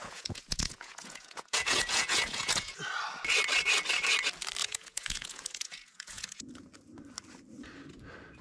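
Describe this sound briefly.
Hand saw cutting dead conifer branches for firewood: two runs of quick back-and-forth strokes, with a couple of single sharp cracks of wood.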